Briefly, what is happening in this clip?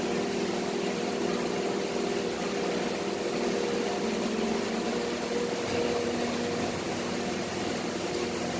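Factory machinery running, most likely the large plastic injection moulding machine: a steady drone of several low tones over an even hiss.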